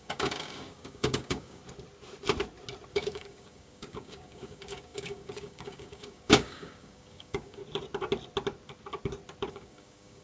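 Small metal and plastic parts of an H0 model locomotive's chassis and motor clicking and tapping as they are handled and fitted together, with a sharper knock about six seconds in.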